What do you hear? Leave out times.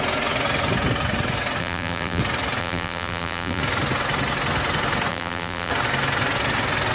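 Mitsubishi Pajero Sport's DI-D diesel engine idling steadily while it runs on injector cleaner from a purging canister during a fuel-system purge.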